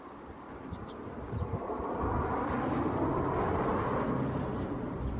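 A vehicle passing by: a rushing noise that swells gradually to its loudest a little past the middle and then fades away.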